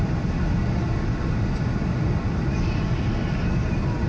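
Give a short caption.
Steady low rumble inside the cabin of a Boeing 787-9 taxiing, its engines at taxi idle, heard from a window seat beside the engine.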